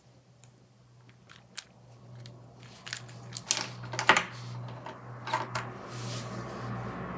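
Handling sounds of a plastic action figure being moved and set down on a wooden tabletop: scattered light taps and clicks, busiest around the middle, over a faint steady hum.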